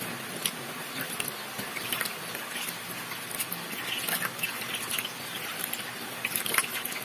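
Water scooped by hand over wet hair, splashing and dripping into a stainless steel basin while shampoo is rinsed out. Small irregular splashes throughout, with a louder splash about six and a half seconds in.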